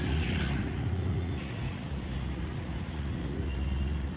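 Road traffic: a steady low rumble of passing vehicles, louder in the first second and a half.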